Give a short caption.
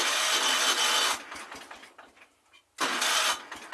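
Gravely 432 walk-behind tractor's engine cold-started in freezing weather.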